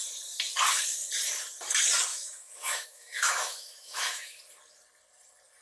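Metal ladle stirring and scraping thick onion-tomato masala as it fries in an aluminium pressure cooker, about seven strokes that stop about four and a half seconds in; the masala is being sautéed until the oil separates.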